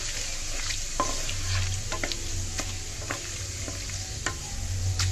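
Whole spices (cumin, cloves, cardamom, black pepper, bay leaves, cinnamon) sizzling and crackling in hot mustard oil in a metal kadhai, being tempered until they crackle. A spatula stirs and scrapes them round the pan, over a steady hiss with many scattered sharp pops.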